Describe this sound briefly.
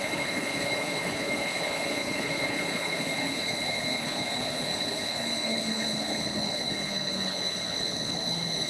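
Funicular haulage drive running through one trip: electric motor and Radicon gearbox turning the big sheave wheel.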